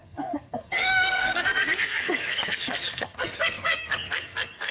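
Domestic fowl squawking: one long, shrill call about a second in, then a quick run of short clucking calls.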